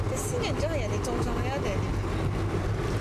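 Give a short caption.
Steady road and engine drone inside a moving car's cabin, holding an even level throughout.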